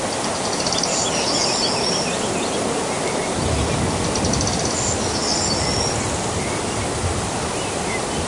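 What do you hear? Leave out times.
Summer forest ambience.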